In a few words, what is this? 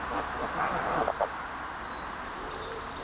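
goose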